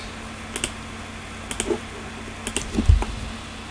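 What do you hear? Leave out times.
Scattered clicks of a computer mouse and keyboard.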